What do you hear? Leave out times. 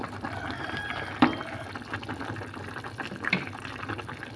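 Vegetable broth boiling in a stainless steel pot, a steady bubbling and crackling. A few sharp clicks stand out.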